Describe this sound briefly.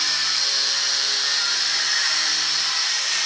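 Power grinder running steadily under load, grinding out a temporary repair on a cracked bulkhead.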